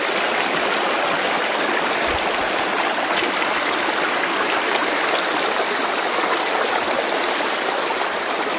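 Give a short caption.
Shallow river water running over granite stones in small rapids.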